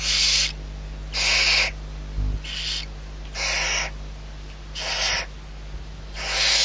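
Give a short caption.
Barn owls hissing in the nest.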